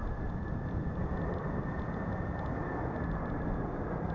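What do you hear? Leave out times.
Jet engines of a three-engined McDonnell Douglas MD-11F freighter on landing approach.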